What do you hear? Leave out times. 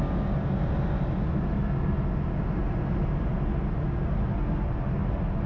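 Porsche 993 Cup's air-cooled flat-six, heard from inside the cabin. It runs steadily.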